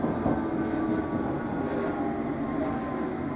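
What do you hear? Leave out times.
Inside a London Underground S7 Stock train running with steady rumble and wheel clicks, the electric traction whine gliding down in pitch as it brakes for the station.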